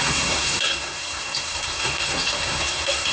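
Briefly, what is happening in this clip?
Cabbage manchurian fritters deep-frying in hot oil, a steady sizzle with scattered light clicks of a spoon against the pot as they are turned.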